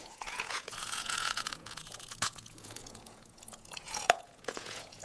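Close-miked crunching and chewing of a thick chocolate bar filled with crisp green shredded pastry, with a few sharp snaps; the loudest snap comes about four seconds in.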